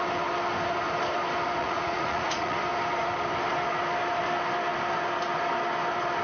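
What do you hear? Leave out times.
Steady machinery and ventilation hum inside a submarine's control room, made of several constant tones, with faint voices underneath.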